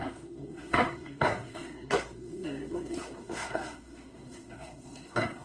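Wooden spatula knocking and scraping against a frying pan as stir-fried anchovies are pushed out into a bowl: a handful of separate knocks and clinks, the loudest two close together near the end.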